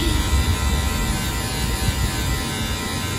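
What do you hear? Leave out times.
Electric hair clipper running with a steady hum as it cuts and blends the short hair at the side of the head.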